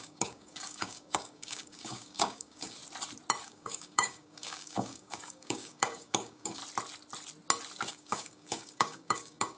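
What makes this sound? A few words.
fork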